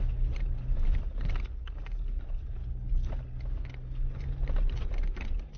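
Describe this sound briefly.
Jeep Wrangler engine running as the vehicle creeps over a rough, icy track, with frequent knocks and rattles from tyres, suspension and cabin.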